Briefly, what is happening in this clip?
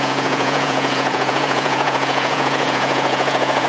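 Light helicopter's engine and main rotor running.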